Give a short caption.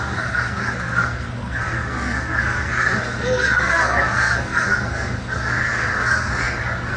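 A flock of wading birds calling over one another.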